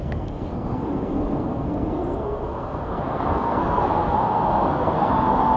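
Wind buffeting an action camera's microphone in paraglider flight, a steady low rumble. A faint held tone comes in about three and a half seconds in.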